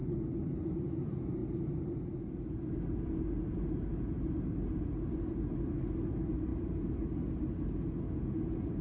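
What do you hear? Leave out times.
Steady low rumble inside the cabin of a Boeing 737-800, the noise of its two CFM56-7B engines and the airflow past the fuselage, in flight.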